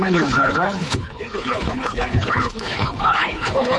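Several people talking and calling out over one another, with a few short knocks among the voices.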